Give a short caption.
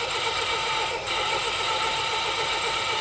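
Small DIY lathe running steadily while a carbide insert turns a brass workpiece, a steady motor whine over a fast even ripple. With its loose X-axis bolts now tightened, the cut sounds good.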